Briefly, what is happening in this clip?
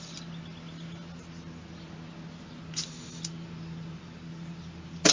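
Compressed air hissing through an air chuck into a dually pickup's rear tire valve.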